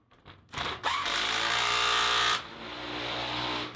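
Makita cordless impact driver spinning up about a second in and hammering a nut tight on a bolt through the corrugated galvanized steel tank wall, then easing off to a lighter, quieter run for the last second or so.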